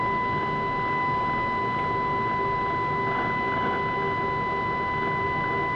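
Steady high-pitched test tone with weaker overtones over a light hiss, unchanging throughout, from the tube TV's speaker fed by a signal generator.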